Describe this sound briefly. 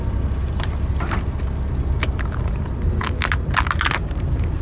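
A car running with a steady low rumble as its tyre creeps over asphalt. Scattered sharp cracks follow.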